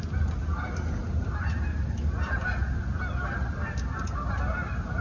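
Coffee press plunger with a wetted seal being pushed slowly down through the pot, the seal rubbing against the wall in a continuous rough grinding sound.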